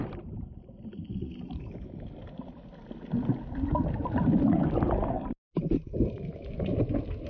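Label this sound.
underwater sound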